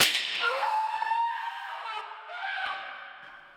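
A stretched rubber resistance band released so it snaps against a man's bare back with one sharp crack, followed at once by his long, wavering cry of pain.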